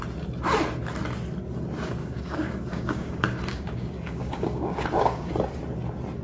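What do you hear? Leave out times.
A zipper on a fabric garment bag being worked in several short pulls, with rustling of the bag's fabric as it is handled.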